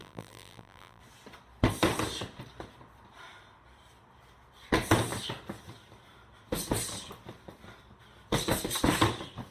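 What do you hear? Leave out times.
Kicks and gloved punches landing on an Everlast Powercore freestanding heavy bag.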